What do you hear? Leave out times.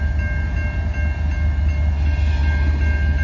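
Canadian National diesel freight locomotive sounding its air horn at length as it approaches, a steady chord of several notes over a low engine rumble.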